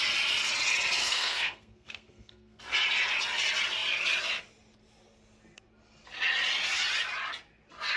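Can of expanding spray foam hissing as foam is shot through its straw nozzle into gaps in wood wall framing. It comes in five spurts: three long ones of one to two seconds, then two short ones near the end.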